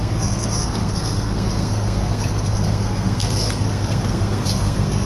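Engine of a 12-ton Plymouth narrow-gauge switcher locomotive idling with a steady low hum. Short high chirps come through it now and then.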